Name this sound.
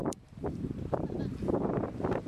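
wind noise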